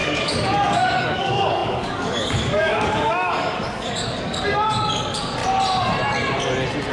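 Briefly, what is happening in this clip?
Many voices of a gym crowd and players talking and calling out, echoing in the large hall, with a basketball bouncing on the hardwood court.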